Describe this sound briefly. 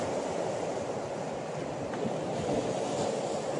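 Sea surf washing steadily over a rocky shoreline, an even rushing sound with no distinct single wave breaks.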